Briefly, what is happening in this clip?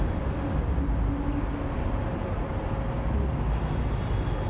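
Hong Kong double-decker electric tram running along its track, heard from on board: a steady low rumble of the wheels and running gear, with street traffic around it.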